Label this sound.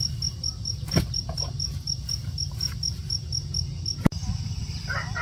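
rooster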